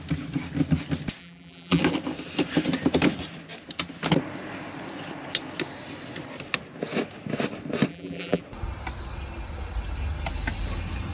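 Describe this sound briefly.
Cordless drill with a hole saw cutting through a van's interior wall panel in several short runs, the motor whining as it spins up between cuts.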